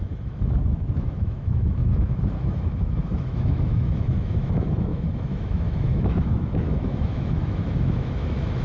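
Wind buffeting the microphone of a moving car over a low road rumble, with a few short thumps about five and six seconds in.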